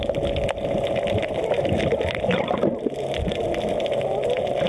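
Water heard through a submerged camera: a steady, muffled gurgling and bubbling with many small clicks scattered through it.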